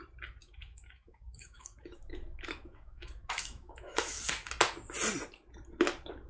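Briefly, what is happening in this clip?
Close-miked chewing of a Magnum chocolate-coated ice cream bar: irregular crisp crackles of the thick chocolate shell breaking, mixed with wet mouth sounds.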